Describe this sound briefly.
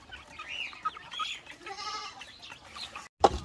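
Chickens clucking, with several drawn-out calls that rise and fall in pitch.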